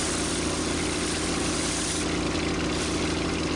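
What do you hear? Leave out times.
Pressure washer's engine running steadily under load, with the hiss of water jets from a surface cleaner being pushed across a concrete driveway.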